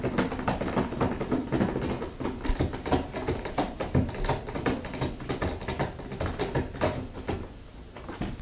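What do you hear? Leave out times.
Cat scratching and clawing at the corrugated cardboard inside a cardboard scratcher box.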